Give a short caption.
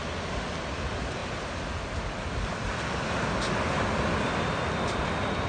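Seashore ambience.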